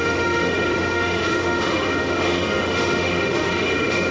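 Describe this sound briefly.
A COASTER commuter train of bilevel coaches moving slowly past at close range.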